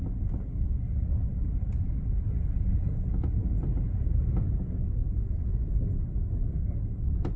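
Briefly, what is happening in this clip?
Steady low rumble of the hurricane wind and heavy sea heard through the closed glass balcony door of a ship's cabin, with a few faint clicks scattered through it.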